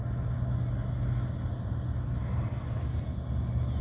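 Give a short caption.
Steady low engine hum and rumble, with three faint short high whistles falling in pitch.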